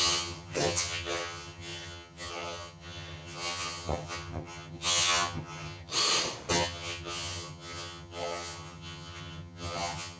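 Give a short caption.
A man breathing hard from exertion.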